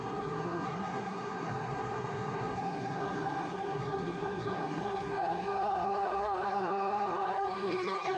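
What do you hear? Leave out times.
CNC router spindle running with a steady high whine while cutting foam.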